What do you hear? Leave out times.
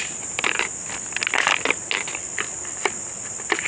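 Clear plastic lure packaging handled and opened, crinkling and clicking in several short clusters of crackles and sharp snaps. A steady high insect buzz runs underneath.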